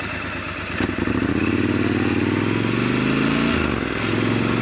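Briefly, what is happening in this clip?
Triumph Scrambler 1200 XC's 1200 cc parallel-twin engine under way. The revs rise several times as the bike accelerates and drop back at the gear changes and roll-offs.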